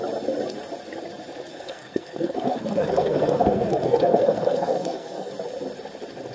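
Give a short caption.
Scuba breathing through a regulator underwater.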